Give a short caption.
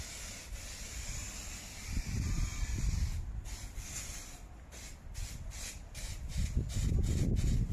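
Portable fire extinguishers discharging with a steady hiss.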